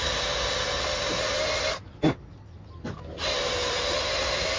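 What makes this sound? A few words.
power drill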